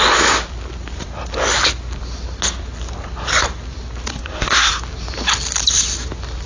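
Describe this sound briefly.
A large wad of bubblegum chewed with the mouth open.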